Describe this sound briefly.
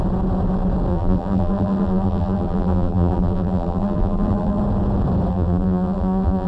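Blade 350 QX2 AP quadcopter's electric motors and propellers running in flight, loud and close on the onboard camera: a steady buzzing hum over a rush of air.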